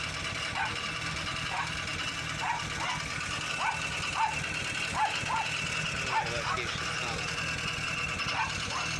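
Nysa 522 van's engine idling steadily through a newly fitted homemade muffler, a continuous low exhaust rumble. Short high chirping calls repeat over it every half second to a second.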